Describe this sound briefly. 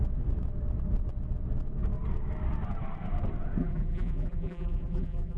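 Loud, rumbling road and wind noise of a moving car picked up by a dash camera's microphone.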